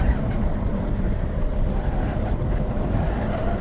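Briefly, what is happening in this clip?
Acura RSX's K20 four-cylinder engine heard from inside the cabin, held at high revs.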